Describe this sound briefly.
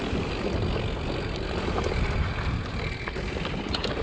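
Mountain bike riding a dirt trail: wind buffeting the microphone and a steady tyre rumble, with scattered clicks and rattles from the bike.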